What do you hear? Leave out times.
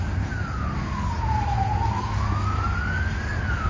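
Emergency vehicle siren wailing.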